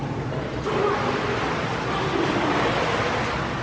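Pool water splashing as children swim and doggy paddle, a steady splashing rush that grows fuller about a second in.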